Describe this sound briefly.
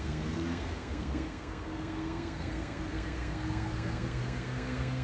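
Low steady rumble of a motor vehicle's engine.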